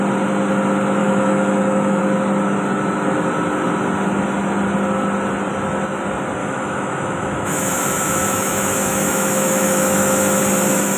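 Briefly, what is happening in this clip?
COAIRE AS102 oil-lubricated rotary screw air compressor running steadily: a continuous mechanical hum with several steady tones over a hiss.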